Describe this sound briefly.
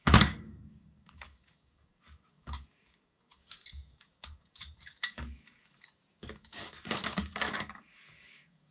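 Handling noise of electrical work: irregular sharp clicks and taps of wire strippers and copper wire against a porcelain light fixture and the work surface.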